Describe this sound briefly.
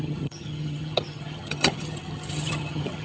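Metal clicks and taps as a socket wrench on a long extension is fitted to the camshaft sprocket bolt of a Honda Revo Absolute 110 engine and the bolt is turned in.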